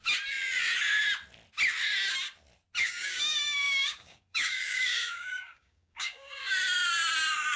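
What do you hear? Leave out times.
Small dog barking repeatedly.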